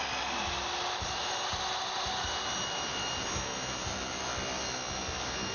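Sliding miter saw running at full speed, its blade cutting an angled end on a white vinyl (PVC) stair rail. A steady high whine sits over the hiss of the cut.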